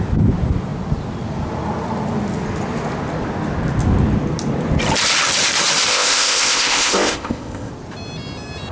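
An FPV racing quad's propellers spinning under about seven inches of water in a plastic tub, churning and spraying the water loudly for about two seconds starting some four and a half seconds in, then stopping suddenly. Low knocks and sloshing from the drone being set into the water come before it.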